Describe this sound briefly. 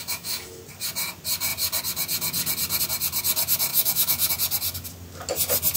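Pink coloured pencil shading on a colouring-book page.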